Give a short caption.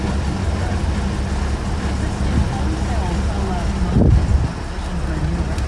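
Porsche 911 Targa 4S's 3.8-litre flat-six idling steadily, heard from inside the cabin, while the electric Targa glass roof slides open.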